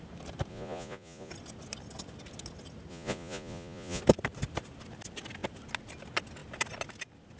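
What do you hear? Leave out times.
Irregular clicks and knocks of an Agilent E3632A power supply's plastic front bezel, front panel and sheet-metal chassis being handled and fitted together by hand during reassembly, some coming in quick clusters.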